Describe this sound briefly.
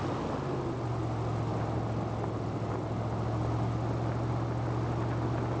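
Airboat's engine and air propeller running steadily at speed.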